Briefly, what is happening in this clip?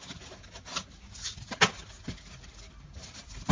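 Corrugated cardboard and tools being handled on a wooden desk: a series of sharp knocks and taps.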